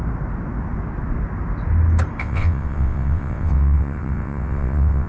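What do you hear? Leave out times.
Steady outdoor background rumble in a parking lot.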